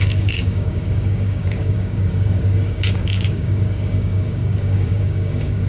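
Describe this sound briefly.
Small plastic dice clicking as they are picked up and set down on a plastic toy monster truck: a scattering of light, irregular clicks over a steady low hum.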